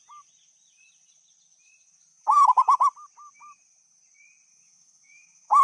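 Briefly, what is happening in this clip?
Zebra dove (local perkutut) singing.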